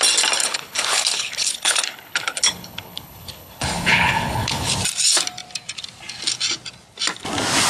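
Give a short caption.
Camping gear being set up by hand: knocks and clacks of a folding wooden low table, clinks of small metal parts and rustling of a fabric bag. The sounds come as a string of short, sharp clicks and knocks with stretches of rustling between them.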